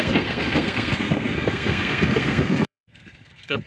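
Loud rumbling noise of a vehicle with voices under it, cut off abruptly about three seconds in, followed by short bits of voice near the end.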